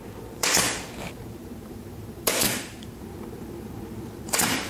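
Porter Cable 22-gauge pneumatic fine-wire upholstery stapler firing three times, about two seconds apart, driving 3/8-inch staples through leather into a wooden seat frame. Each shot is a sharp snap with a short hiss after it.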